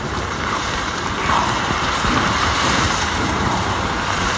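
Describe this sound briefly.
Shredded pumpkin frying in a steel wok over a wood fire: a steady low sizzle.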